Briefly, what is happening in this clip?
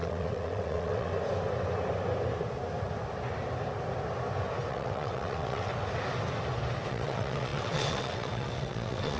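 Steady low rumble of outdoor background noise.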